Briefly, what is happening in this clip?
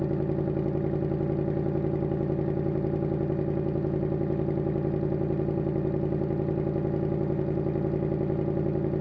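Ford Mustang Bullitt's 5.0 V8 idling steadily, heard close to the exhaust tips, with no revving.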